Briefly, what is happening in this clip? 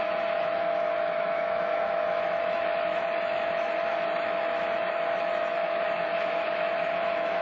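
Pelton-wheel micro-hydro turbine and generator running steadily under full water pressure: a constant hum with one strong steady tone over a rushing hiss.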